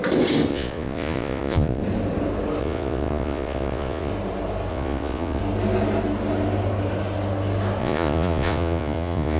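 DEVE hydraulic elevator running: a steady low hum from the hydraulic drive as the car rises, with sharp clunks about a second and one and a half seconds in as it sets off, and two clicks about eight seconds in as it slows to stop at the landing.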